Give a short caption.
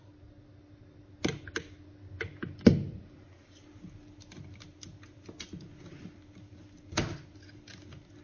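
Irregular clicks, taps and knocks of plastic parts being handled: the opened Parkside PSSA 4 B2 cordless screwdriver's housing, trigger switch, battery and motor-gearbox assembly being moved and lifted out.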